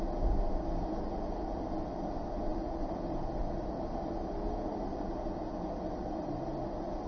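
Van engine running and the vehicle rolling slowly, heard from inside the cab: a steady low rumble, with the engine note wavering slightly in places.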